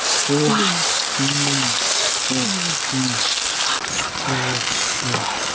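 Mushrooms frying in hot oil in a pan, a steady sizzle, stirred with a wooden spatula. A man's voice speaks in short phrases over it.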